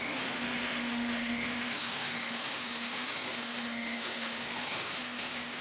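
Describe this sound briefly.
Bagless upright vacuum cleaner running steadily on carpet, its motor holding a constant whine, with a dense crackle and rattle of small debris being sucked up through the brush head into the dust cup. The rattling comes in heavier bursts several times as the head passes over thicker patches of debris.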